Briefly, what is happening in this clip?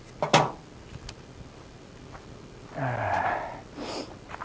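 Someone handling things out of sight: scattered knocks and clicks.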